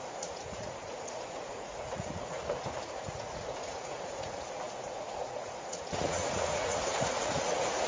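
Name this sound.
rain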